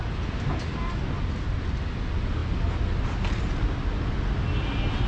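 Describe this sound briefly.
Steady city street background noise, mainly a low traffic rumble.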